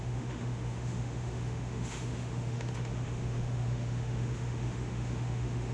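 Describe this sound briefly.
A steady low mechanical hum.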